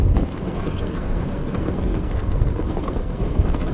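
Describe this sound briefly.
Riding noise from a bicycle: a low rumble of tyres and wind on the microphone.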